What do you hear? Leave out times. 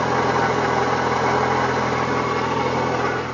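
Mitsubishi 4G63 turbo four-cylinder idling, with a constant grinding from the belt side that rises with revs. It is the sound of a worn accessory pulley bearing, which the owner later traced to the water pump and alternator bearings.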